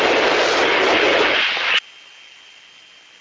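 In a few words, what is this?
breathing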